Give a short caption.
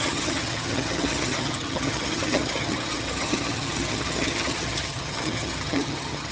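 Push-type broadcast fertilizer spreader being wheeled across grass: its wheels and gear-driven spinner give a steady whirring rattle as it throws out granular fertilizer, with a few small clicks along the way.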